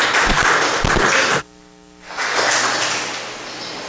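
A few sharp knocks or taps, the loudest pair just after a second in, over a faint hiss of room noise. The sound then cuts out almost completely for a moment, as at a video edit, and faint room tone returns.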